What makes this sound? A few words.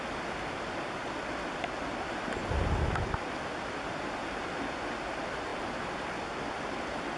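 creek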